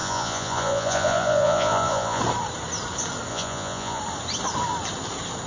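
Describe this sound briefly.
Chorus of small birds chirping and whistling.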